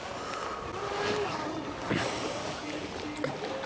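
Low wind and sea noise on an open boat, broken by two sharp clicks, a softer one about two seconds in and a louder one about three and a half seconds in.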